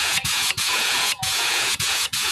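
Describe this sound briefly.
Gravity-feed air spray gun hissing as it sprays a coat of tinted wood finish, in long bursts broken by many brief gaps.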